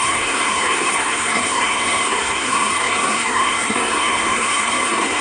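Electric stand mixer running with a steady whine, its wire whisk beating liquid whipping cream in a steel bowl. This is the start of whipping the cream.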